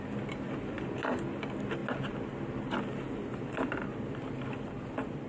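Black vinyl electrical tape being pulled off the roll and wrapped around a twisted wire splice: five short crackles and clicks, the loudest about a second in and just before the four-second mark.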